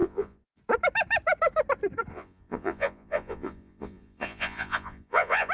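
Spotted hyena giggling: quick runs of short yelping notes, each rising and falling in pitch, about seven a second, in several bouts split by brief pauses.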